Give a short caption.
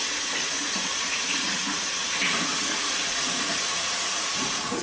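Kitchen sink tap running as hands are washed under it.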